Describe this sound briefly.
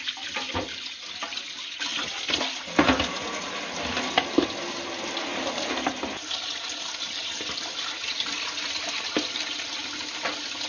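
Tap water running steadily onto a plucked duck and a perforated metal strainer in a stainless steel sink, with scattered knocks and scrapes as the duck is handled and scraped with a knife.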